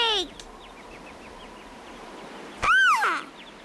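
Two short wordless vocal cries. The first, at the very start, falls in pitch; the second, about three seconds in, rises and then falls.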